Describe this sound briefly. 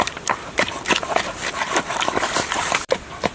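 A cleaver chopping a raw pig leg on a wooden board.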